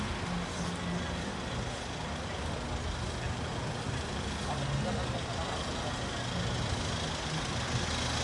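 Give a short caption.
Busy city street ambience: road traffic running steadily with a low engine rumble, and people's voices nearby.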